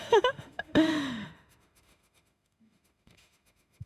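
A coin scratching the coating off a Triss scratch-off lottery ticket: a few short scrapes, then faint scratching ticks in the second half. A voice trails off during the first second and a half.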